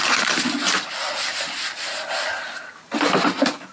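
Packaging rustling and crinkling as it is handled, with a short run of crackles about three seconds in.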